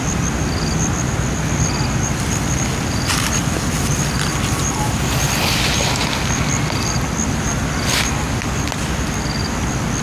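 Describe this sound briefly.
Outdoor ambience of chirping insects.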